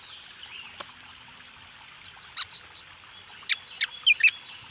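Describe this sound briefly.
A songbird singing.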